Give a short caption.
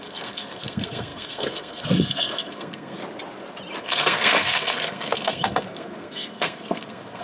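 Small black gravel stones scooped from a plastic jug and tipped onto potting soil as a decorative top layer, clattering and rattling in repeated bursts of sharp clicks.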